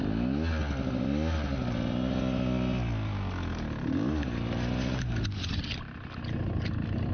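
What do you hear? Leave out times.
Dirt bike engine revved up and down over and over in short bursts of throttle as the bike is worked slowly through tight, brushy trail. Scattered knocks and clatter come in over the engine.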